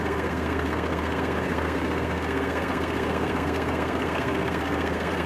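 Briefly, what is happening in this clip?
Rice-husk bran grinding mill running steadily under power, a constant engine-and-grinder drone as it mills husks into fine bran.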